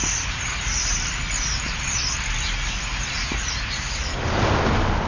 Tempelhofer Feld, Columbiadamm, Berlin - a flock of starlings (Sturnus vulgaris) in a tree
attracted by a flock of starlings (Sturnus vulgaris) in a tree chatting, at 2:50 they'll be gone in a rush. Further, sounds of a nearby tennis match and traffic noise from Columbiadamm
(Sony PCM D50)